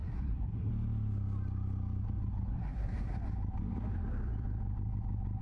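Benelli TRK 502X's parallel-twin engine running steadily as the motorcycle rolls slowly across grass.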